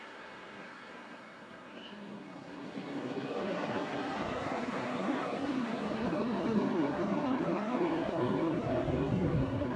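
A motor vehicle's engine passes: it grows louder about two and a half seconds in, runs with a steady note of several tones, and fades near the end.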